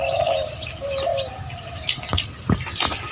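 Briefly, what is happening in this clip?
Small birds chirping in many short, quick downward-sweeping calls over a steady high-pitched hum, with scattered sharp clicks and knocks.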